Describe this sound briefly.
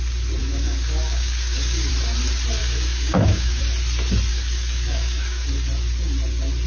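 Banana waffle batter sizzling on the hot plate of a waffle iron.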